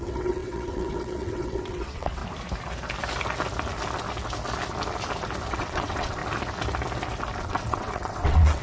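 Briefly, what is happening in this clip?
A meat, potato and carrot stew sizzling and bubbling in a frying pan.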